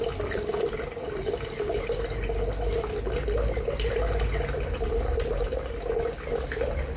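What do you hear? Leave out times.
Pond water running steadily from a return pipe and splashing into a koi pond.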